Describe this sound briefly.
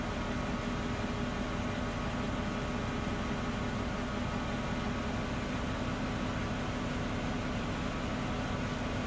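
John Deere 9520RX tractor engine running at a steady speed: a constant drone with an unchanging hum.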